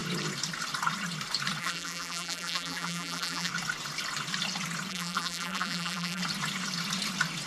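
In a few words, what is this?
water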